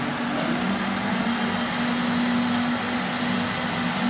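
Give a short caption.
Countertop high-speed blender running steadily at full speed, blending a thick green smoothie of leafy greens, whole fruit and soy milk.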